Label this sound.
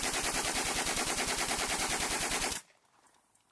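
submachine gun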